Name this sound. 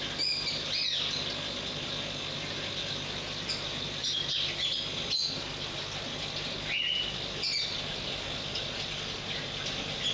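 bird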